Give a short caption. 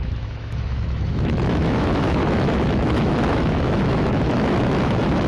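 Heavy wind rush over the microphone in a biplane's open cockpit in flight, with the aircraft's engine running as a steady low drone underneath.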